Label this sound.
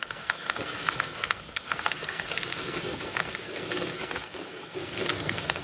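rain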